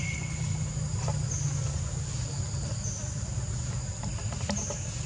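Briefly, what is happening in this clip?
Steady high-pitched drone of insects.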